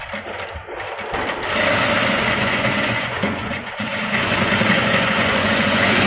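JACK single-needle industrial sewing machine stitching fabric: it starts up in short, uneven spurts in the first second or so, then runs steadily.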